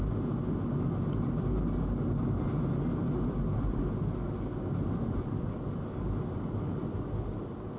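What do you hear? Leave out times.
Road noise heard inside a moving car: a steady low rumble of tyres and engine.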